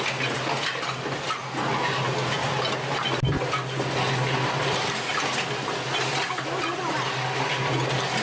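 Automatic micro switch assembly machine running: a continuous clatter of small metal clicks and clinks with a hiss, over a steady low hum. A single low thump about three seconds in.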